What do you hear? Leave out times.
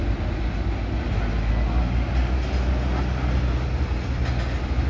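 Steady low rumble of jet aircraft engines idling, with an even hiss above it.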